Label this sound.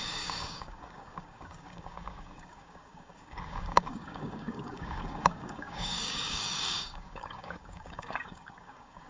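scuba regulator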